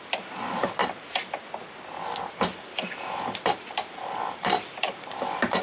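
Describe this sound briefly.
Thread tap in a drill press chuck being turned by hand, cutting threads into a metal manifold block: irregular clicks and ticks as the press is worked.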